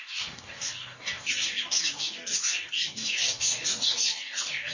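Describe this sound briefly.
A flock of budgerigars chirping and chattering continuously, many short high calls overlapping, with brief squawks.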